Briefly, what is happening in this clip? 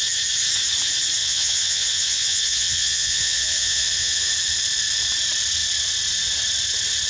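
Cicadas calling in chorus: a steady, unbroken high-pitched drone.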